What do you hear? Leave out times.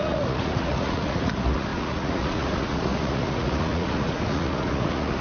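Whitewater rushing steadily through a river rapid.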